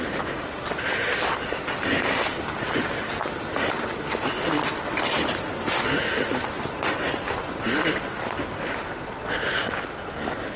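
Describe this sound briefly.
Footsteps on a sandy trail covered in dry leaves, going on at a walking pace.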